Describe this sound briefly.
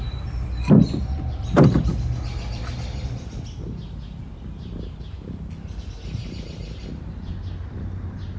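Split firewood logs being set down and stacked on a concrete slab.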